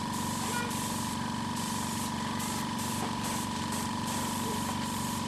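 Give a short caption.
Air compressor running steadily, a constant hum with a hiss of air over it.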